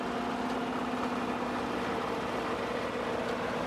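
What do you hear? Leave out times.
LS MT240E compact diesel tractor running steadily at raised PTO revs, driving a rear-mounted rotary cutter (brush hog) through tall grass.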